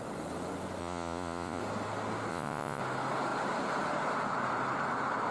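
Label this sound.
freight train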